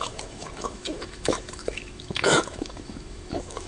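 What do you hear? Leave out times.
A man chewing raw ribeye steak: faint, wet chewing clicks.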